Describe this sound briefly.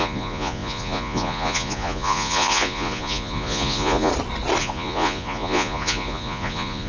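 Close-miked eating of chicken curry and rice by hand: chewing and biting.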